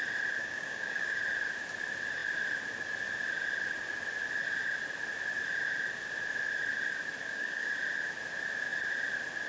Soundscapes > Nature
NightAmbiance RockyMountains
Field recording of a backyard on a summer night in the Rocky Mountains with sounds of insects and intermittent wind.
leaves, nature, wind, night, field-recording, summer, insects